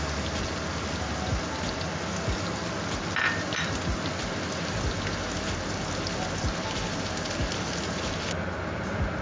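Salted egg yolk and chopped garlic sizzling in hot oil in a pan while being stirred, a steady fine crackle as the sauce starts to foam. Two louder sharp clicks stand out about three and a half seconds in.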